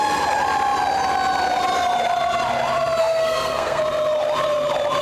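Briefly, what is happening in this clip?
Fire engine sirens heard from inside the cab on an emergency run.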